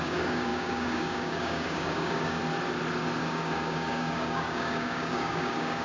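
Gondola station machinery running, carrying a cabin slowly around the terminal's turnaround rail: a steady mechanical hum with several held tones.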